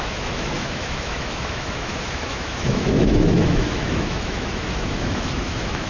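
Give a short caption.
Steady rain in a city, an even hiss of falling rain.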